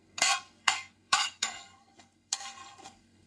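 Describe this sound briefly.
Metal spoon scraping and clinking against a frying pan as cooked minced meat is scraped out of it, in short irregular bursts with pauses between. A faint low steady hum lies underneath.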